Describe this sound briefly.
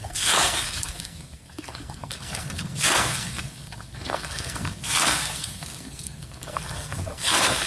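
Water splashing as a bucket is repeatedly dipped into a shallow muddy ditch and the water thrown out: bailing the ditch dry to get at the fish.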